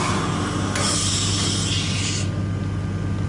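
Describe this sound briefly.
Flux-cored arc welding.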